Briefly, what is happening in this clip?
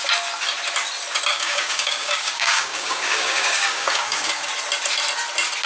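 A flat metal bar being rolled through a hand-cranked homemade three-roller bender: a steady metallic scraping and creaking as the rollers turn.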